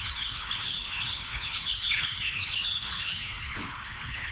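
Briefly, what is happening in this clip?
Birdsong: many birds chirping and whistling at once, a dense run of short calls over a steady hiss.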